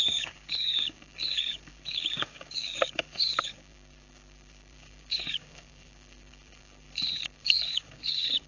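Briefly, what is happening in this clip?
Budgerigar chicks begging to be fed in the nest box.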